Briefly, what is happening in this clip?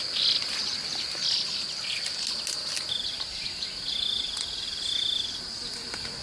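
Insects calling.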